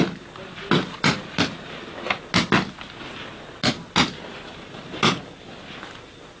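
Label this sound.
gunfire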